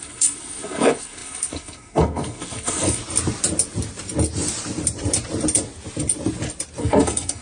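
Old hoses being worked loose by hand inside a boat's cockpit locker: irregular knocks, clunks and rustling, with a loud thump about two seconds in and another near the end.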